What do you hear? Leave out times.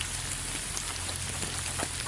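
Steady rain falling, with many individual drops heard as sharp ticks over an even hiss and a few louder drops among them.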